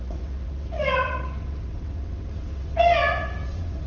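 A man imitating a cat's meow with his voice: two drawn-out calls, one about a second in and a louder one near the end, each falling slightly in pitch.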